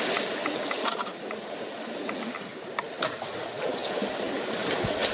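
Water sloshing and splashing as an African elephant wades through a shallow waterhole and steps out onto the bank, with a few sharp clicks and knocks scattered through it.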